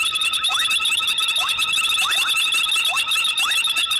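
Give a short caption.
Night chorus of frogs at a waterhole.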